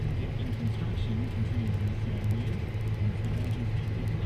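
Vehicle engine running steadily while driving, a low rumble heard from inside the cab.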